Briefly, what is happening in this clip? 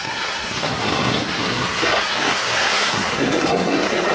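Racing sailboat's hull rushing through the water, its bow wave splashing and hissing alongside, mixed with wind buffeting the microphone. The noise is steady with uneven swells in loudness.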